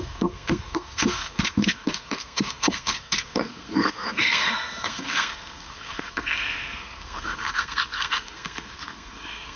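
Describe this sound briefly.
Stone pestle pounding chilies and garlic in a stone mortar.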